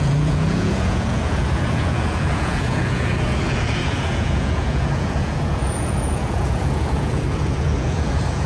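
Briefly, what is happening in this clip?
City street traffic.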